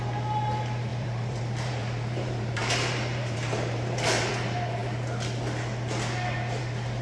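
Roller hockey play: two sharp cracks of stick and puck, about two and a half seconds in and again about a second later, over a steady low hum.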